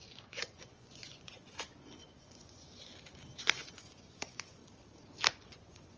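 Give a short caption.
Foam heart stickers being peeled off a spray-painted glass pint jar: faint tearing and crackling as the stickers and the paint film over them lift, with about five sharp clicks.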